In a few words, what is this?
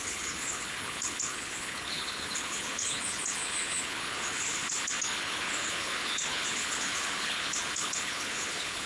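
birds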